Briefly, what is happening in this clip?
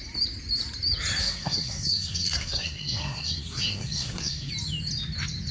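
Duckling peeping.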